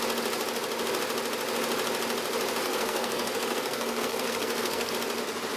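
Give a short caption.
Tajima multi-needle embroidery machine stitching at speed.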